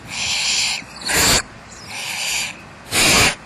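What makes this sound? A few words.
barn owl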